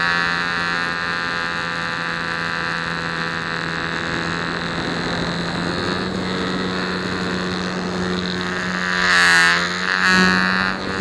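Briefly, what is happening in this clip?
Electric motor and propeller of a Flite Test Nutball foam RC plane, picked up by a camera mounted on the airframe, running as a steady buzzing whine.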